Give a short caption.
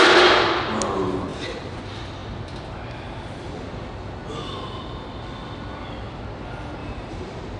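A loaded barbell set back onto the rack's hooks: two light knocks.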